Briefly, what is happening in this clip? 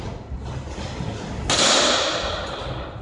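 Two sharp impacts in a batting cage, a baseball being hit or striking the cage.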